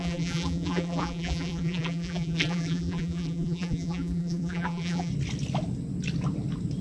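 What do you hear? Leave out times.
Shallow, muddy pond water sloshing and dripping: a string of short, irregular little splashes.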